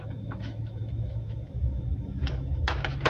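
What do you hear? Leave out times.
Acer Z1402 laptop's plastic bottom case being pried open with a pry tool: scattered sharp clicks and snaps as the case's retaining clips let go, over a steady low hum.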